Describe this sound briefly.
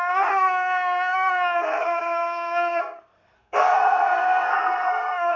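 Dog howling.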